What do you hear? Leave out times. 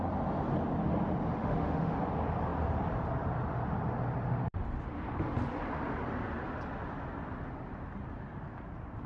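Road traffic passing close by on a multi-lane street: steady tyre and engine noise.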